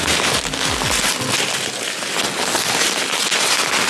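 Crinkling and rustling with scattered crackles, as hands dig through the insides of a cut-open doll.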